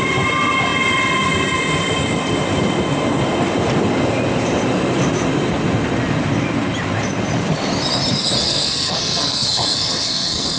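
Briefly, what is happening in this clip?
A train running close by on the rails, its wheel noise building up and staying loud.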